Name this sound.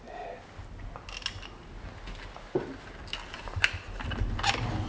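socket wrench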